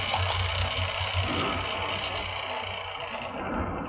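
Two quick computer-mouse clicks about half a second in, over faint room noise and a steady low electrical hum.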